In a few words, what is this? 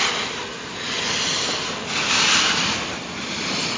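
steam locomotive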